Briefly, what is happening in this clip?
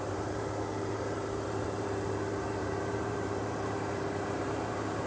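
Caterpillar D6T crawler dozer's diesel engine running steadily under work.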